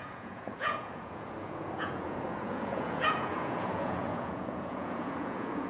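A dog barking four times in short single barks, the first the loudest. A steady background noise builds up behind the later barks.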